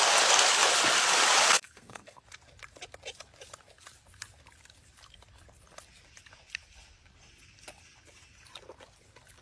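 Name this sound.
river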